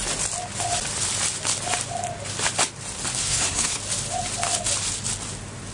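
Plastic packaging rustling as it is handled and unwrapped, with a few sharp crackles. Behind it a dove coos in short two-note phrases, three times.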